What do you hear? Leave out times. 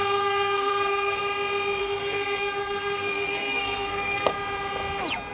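Small brushed DC electric motor driving the water-jet pump of a radio-controlled toy jet ski, running as a steady high whine. Two such whines overlap.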